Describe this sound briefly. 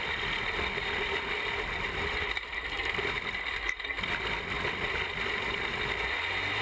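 Engine of a small roll-caged dirt-track racing car running steadily under load while lapping.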